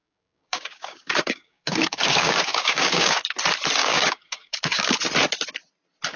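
Crunching and chewing of a crispy fried Popeyes chicken sandwich, close to the microphone. It starts about half a second in and goes on in dense, crackly bouts for about five seconds, with a few small clicks near the end.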